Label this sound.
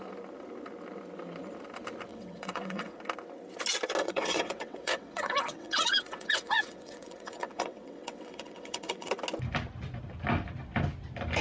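rotary tool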